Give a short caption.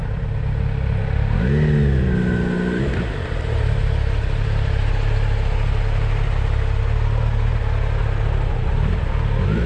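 Motorcycle riding in traffic: a steady low engine-and-road rumble.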